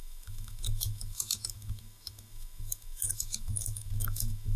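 Computer keyboard keys clicking in quick, irregular runs as a line of code is typed: a short run about a second in and a longer one from about three seconds in. A faint low hum sits underneath.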